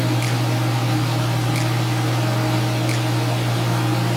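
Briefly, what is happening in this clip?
Steady low hum, unchanging.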